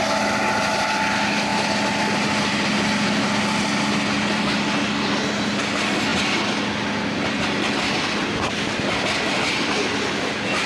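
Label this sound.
freight train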